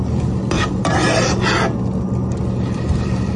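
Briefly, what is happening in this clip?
A metal spoon stirs and scrapes a thick filling around a nonstick pot. There are irregular scraping strokes and sharp taps of the spoon on the pot, over a steady low hum.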